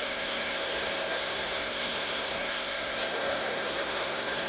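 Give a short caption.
Handheld hot-air plastic welding gun blowing steadily as it heat welds an overlap of TPO roofing membrane, a loud, even hiss with a faint steady whine.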